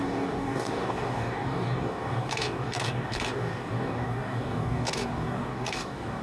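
Electric railcar of the Bayerische Zugspitzbahn approaching slowly, a low steady hum with several tones. Seven sharp clicks stand out over it, three in quick succession about two and a half to three and a half seconds in.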